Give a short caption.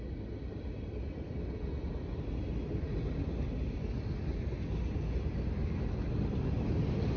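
Freight train's covered hoppers and boxcars rolling past close by.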